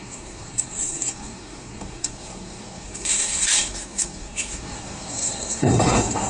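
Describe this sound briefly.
A small knife slicing through raw onion held in the hand: a long run of short crisp cuts at an uneven pace.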